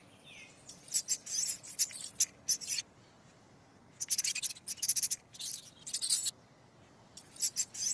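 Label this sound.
animal chirps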